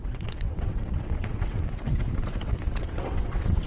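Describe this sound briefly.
Mountain bike descending a dirt and rock singletrack.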